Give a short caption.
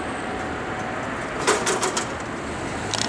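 Railway level crossing just after the trains have passed, its barrier arm lifting.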